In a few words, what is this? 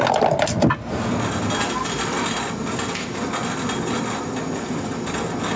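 kettle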